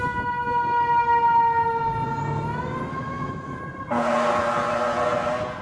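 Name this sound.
fire engine siren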